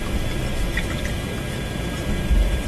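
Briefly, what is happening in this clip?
A small glass bottle of shimmer fountain pen ink being gently shaken by hand, faintly.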